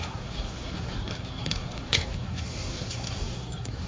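A few short, light metallic clicks and taps from parts being handled on a bare engine block, over a low steady hum.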